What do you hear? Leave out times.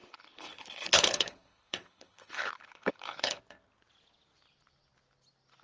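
Trigger spray bottle spritzing cleaner onto a metal mesh range-hood grease filter in a quick run of sprays, after a few loud sudden sounds.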